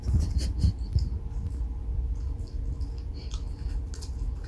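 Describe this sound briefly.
West Highland White Terrier eating pieces of strawberry from a small bowl: a string of small chewing and mouth clicks.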